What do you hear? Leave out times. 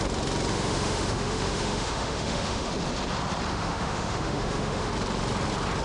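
Go-kart engine heard on board, its pitch rising and falling as the kart accelerates and slows around the track.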